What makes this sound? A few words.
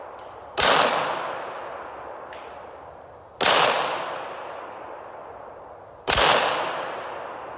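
gunshot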